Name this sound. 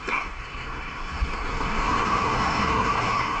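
waves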